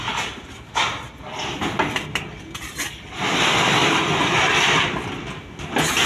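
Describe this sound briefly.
Steel trowel scraping and spreading cement mortar over the back of a ceramic tile, with clinks of the blade against the tile.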